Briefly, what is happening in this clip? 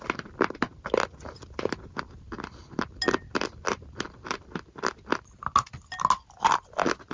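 A block of white chalk being bitten and chewed close to the microphone: a steady run of sharp crunches.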